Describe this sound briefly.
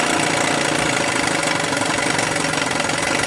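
1988 Sears Gamefisher 9.9 hp outboard, a Force/Chrysler twin-cylinder two-stroke, running steadily with its lower unit in a test tank of water. It is pumping cooling water through its newly replaced water pump impeller.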